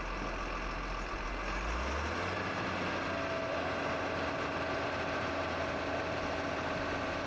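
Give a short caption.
Diesel engine of a sugar-beet cleaner-loader running.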